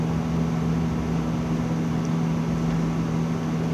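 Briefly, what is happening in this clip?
Steady low hum with a faint hiss of room noise, unchanging throughout.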